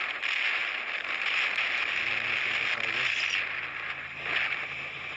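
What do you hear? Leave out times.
Moving motorbike: steady rushing road and wind noise.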